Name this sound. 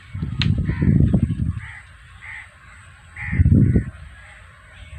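crow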